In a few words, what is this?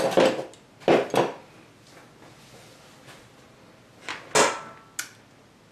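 knocking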